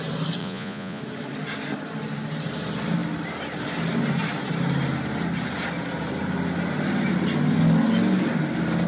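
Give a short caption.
Rock-crawling off-road buggy's engine revving unevenly as it climbs over boulders.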